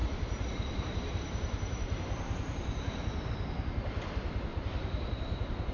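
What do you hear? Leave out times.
Modenas GT128 motorcycle engine running as the bike rolls slowly, heard as a steady low rumble close to the mic with a faint high whine over it.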